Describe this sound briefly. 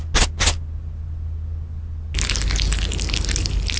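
Salt and pepper grinders grinding.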